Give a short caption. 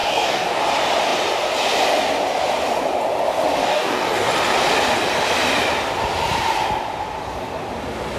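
An LMS Black Five steam locomotive and its train of coaches running through a station at speed.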